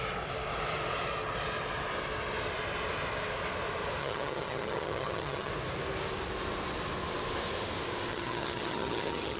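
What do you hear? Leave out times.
Airbus A330-200 airliner on final approach, its two Rolls-Royce Trent 700 turbofans running at approach power: a loud, steady jet noise with a few thin tones that slowly drop in pitch as the aircraft passes.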